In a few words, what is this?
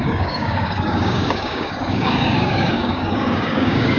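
traffic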